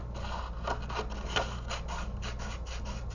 Sound effects > Objects / House appliances
OBJOffc-Blue Snowball Microphone Scissors, Cutting Paper Nicholas Judy TDC
Scissors cutting paper.
scissors, Blue-Snowball, paper, Blue-brand, foley, cut